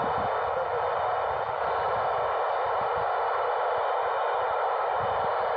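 Steady, loud hiss of static from an Icom ID-4100A 2m/70cm transceiver's speaker, the receiver open with no signal on the satellite downlink.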